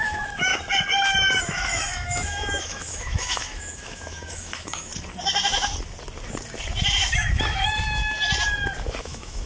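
Farm animals calling, twice: two drawn-out pitched calls, each about two seconds long, one just after the start and one about seven seconds in.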